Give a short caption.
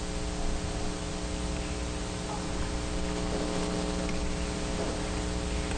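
A steady hum made of several held tones, with no speech.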